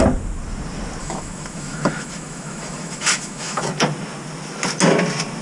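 Scattered light clicks and knocks, about six in all with the loudest near the end, from hands working the wiper motor's harness connector and the parts around it at the cowl under the hood.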